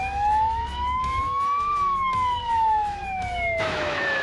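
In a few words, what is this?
siren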